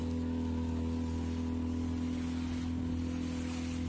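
A fishing boat's engine running steadily at constant speed as the boat moves, with water rushing along the hull.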